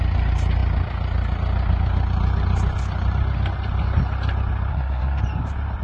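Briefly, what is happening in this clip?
Steady low rumble from inside a moving vehicle's cab.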